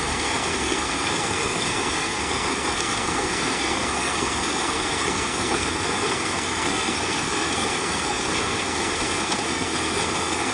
Fountain, Dnipro, Ukraine - Fountain [Dnipro]